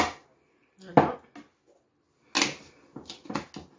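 Sharp knocks and clatters of kitchen utensils being handled and set down beside a mixing bowl: one just after the start, two about a second in, then a quicker run of them in the second half.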